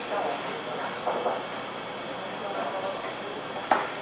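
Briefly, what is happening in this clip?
Indistinct background chatter of several people talking in a room.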